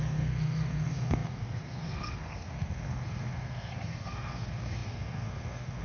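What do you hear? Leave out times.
Forest insects keeping up a steady high shrill.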